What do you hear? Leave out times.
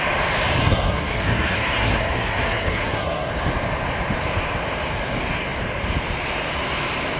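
Boeing 747-8's four GEnx-2B turbofan engines running at low taxi thrust.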